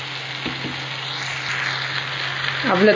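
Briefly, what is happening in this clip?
Onion-tomato masala sizzling steadily in a kadai, the hiss swelling a little as raw prawns are tipped in and stirred with a metal skimmer.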